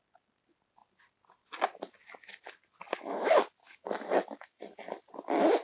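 Zipper on a fabric backpack pulled in a series of about six short rasping strokes, starting about one and a half seconds in.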